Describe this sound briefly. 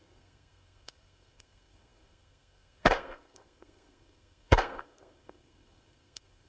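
Small Belgian .22 Short pocket revolver fired double action: five sharp shots at uneven intervals.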